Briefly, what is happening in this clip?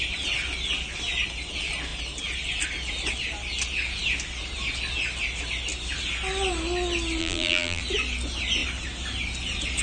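A crowd of chicks peeping continuously, a dense chorus of short, high, falling cheeps, over a low steady hum.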